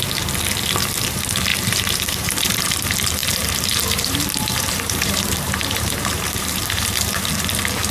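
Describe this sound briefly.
Rava-coated fish slice shallow-frying in hot oil in a blackened kadai: a steady sizzle with many small sharp pops and crackles.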